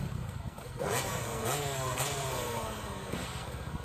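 Enduro dirt bike engines idling, with a rider blipping the throttle three times in quick succession, the revs jumping up and falling back each time.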